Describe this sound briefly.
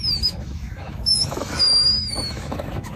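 A miniature dachshund mouthing and chewing a red rubber toy, which gives a handful of thin, high-pitched squeaks, some wavering or sliding down in pitch, over a low rumble of handling noise.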